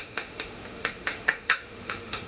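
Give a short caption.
Plastic jar of Laura Mercier translucent loose powder being tapped and knocked by hand.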